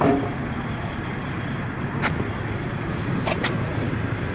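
Engine of heavy construction machinery running steadily with a low drone, with a few sharp clanks and knocks over it.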